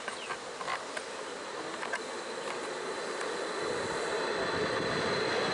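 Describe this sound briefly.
Eurobahn Stadler FLIRT electric multiple unit approaching and running past along the platform: its running noise grows steadily louder.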